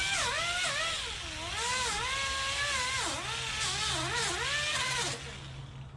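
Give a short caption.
Air-powered 3-inch right-angle grinder with a 36-grit disc grinding down the hard molded edge of a foam car-seat cushion. Its whine dips and recovers in pitch as it is pressed into the foam and eased off.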